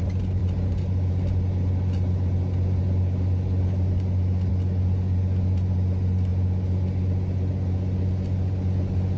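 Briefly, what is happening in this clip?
Diesel engine of an Alexander Dennis Enviro400 double-decker bus, heard inside the passenger saloon, running at a steady speed with a loud, deep drone that holds its pitch: the bus has a blown exhaust.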